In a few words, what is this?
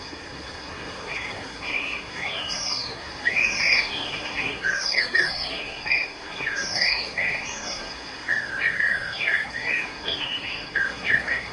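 bird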